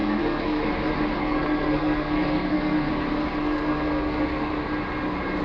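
Commercial kitchen equipment running with a steady hum and hiss, a constant low tone underneath.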